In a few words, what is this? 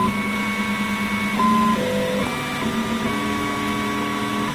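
3D printer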